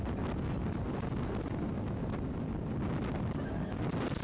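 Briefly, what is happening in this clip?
Storm wind buffeting the microphone: a loud, steady low rumble with gusty crackling.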